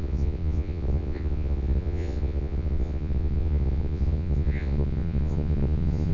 Xinyi District, Taipei - Tze-Chiang Train
Train broadcast messages, from Taipei Station to Songshan Station, Zoom H4n+ Soundman OKM II
Taipei City, Taiwan, 7 November 2013, ~08:00